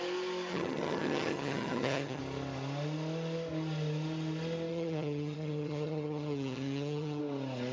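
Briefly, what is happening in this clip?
Mud buggy engine held at high revs as the buggy churns through a deep mud pit, its pitch wavering up and down.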